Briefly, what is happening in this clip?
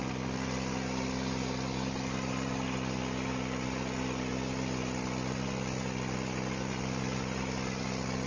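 Tractor diesel engine running at a steady speed, pulling a disc harrow through the soil.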